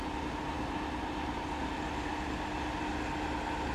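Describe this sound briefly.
TEP70BS diesel locomotive moving past at low speed at the head of a passenger train, its engine running with a steady drone.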